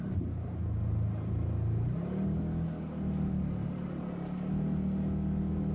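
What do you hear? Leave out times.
Polaris General side-by-side UTV's engine running under load over dirt trails.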